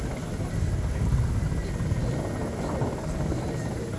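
Military rescue helicopter hovering close by, its rotors beating in a steady low chop.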